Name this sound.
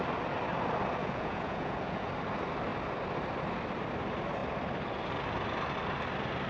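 jet engine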